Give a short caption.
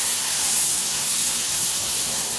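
Whiting fillets sizzling on a hot, oiled Blackstone griddle as more are laid down.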